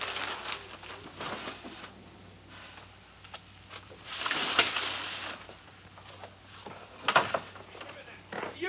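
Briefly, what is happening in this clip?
Rustling of clothes being handled.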